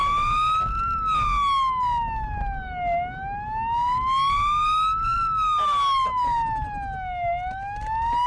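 Police car siren on the wail setting, its pitch sliding slowly up and down in a cycle about every four seconds, over the low rumble of the car driving.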